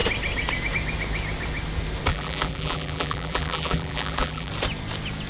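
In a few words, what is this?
sheep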